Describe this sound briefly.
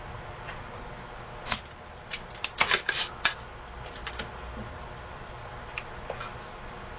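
Spring-loaded desoldering pump (solder sucker) being cocked and fired while desoldering transistors from a circuit board.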